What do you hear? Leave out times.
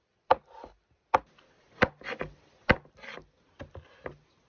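Raw beef liver being handled and cut on a wooden cutting board.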